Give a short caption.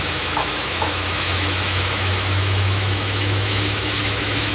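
Sabudana (tapioca sago) batter sizzling on a hot tawa.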